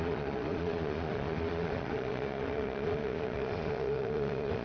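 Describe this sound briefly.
Boeing 737 MAX 8's CFM LEAP-1B turbofan engines running at low taxi thrust as the jet rolls slowly along the runway: a steady whine over a rushing noise.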